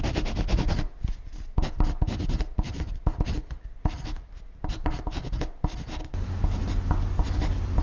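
Pen scratching across paper in quick, uneven strokes for about six and a half seconds, then stopping, leaving only a faint low hum.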